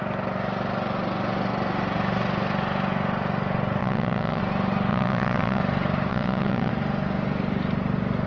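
Riding lawn mower engine running steadily at an even pitch.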